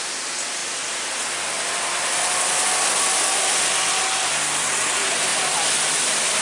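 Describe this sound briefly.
Heavy diesel trucks driving past on a rain-soaked road: a steady hiss of tyres spraying on wet tarmac and rain.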